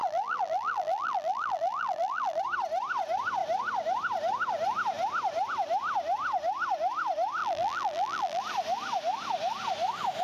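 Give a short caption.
A siren in fast yelp mode.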